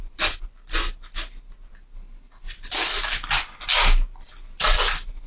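Sticker packets being torn open by hand: a few short rips, then three longer, louder tears about a second apart.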